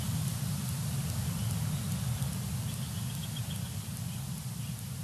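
Steady low wind rumble on an outdoor nest-camera microphone, with faint high bird chirps a few times. It fades down near the end.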